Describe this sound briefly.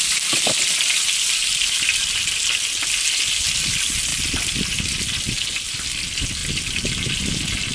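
Salted dried croaker frying in hot oil in a pan: a steady sizzle, with wind rumbling on the microphone underneath.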